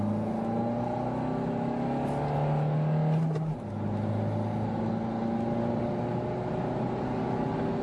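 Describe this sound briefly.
Renault Clio 4's 1.5 dCi four-cylinder turbodiesel under hard acceleration, heard from inside the cabin.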